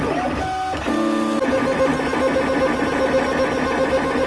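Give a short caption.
LulzBot AO-101 3D printer printing, its stepper motors whining at steady pitches that jump from one note to another as the print head moves. There are a few short rising and falling glides as the head speeds up and slows down.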